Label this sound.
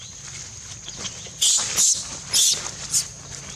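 monkey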